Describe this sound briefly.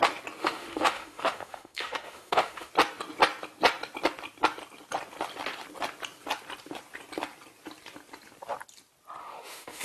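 Close-miked eating sounds: dense, rapid wet chewing and mouth clicks from soft tofu stew and a leaf-wrapped bite of grilled saury.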